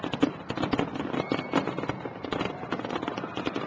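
Aerial firework shells bursting in rapid succession: a dense, unbroken run of bangs and crackling.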